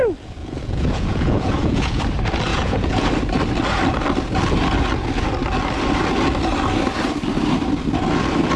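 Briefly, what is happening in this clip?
Wind rushing over the microphone of a snowboarder's action camera, along with the snowboard scraping over firm groomed snow during a run.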